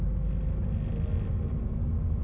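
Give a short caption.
Solaris Urbino 15 city bus under way, heard from the passenger cabin: its DAF 9.2-litre diesel engine and ZF Ecolife automatic gearbox run with a loud, steady low rumble.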